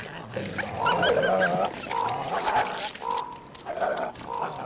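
Wild canids whining and yipping: a series of short, wavering high calls, loudest about a second in.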